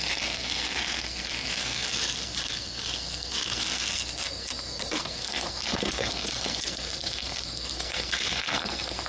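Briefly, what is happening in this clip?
Paper being handled and torn over a spray-painted board.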